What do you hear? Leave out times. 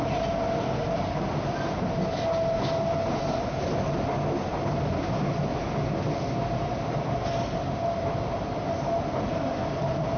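A Kawasaki-CSR Sifang C151B electric train running steadily, heard from inside the passenger car: a continuous low running rumble with a steady whine held at one pitch, and a few faint clicks from the wheels.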